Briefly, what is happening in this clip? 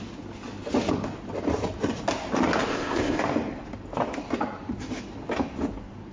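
Stiff plastic front wheel arch liner of a Renault Captur being pried and bent out of the wheel well by hand: irregular scraping, rubbing and knocking of plastic against the body and suspension.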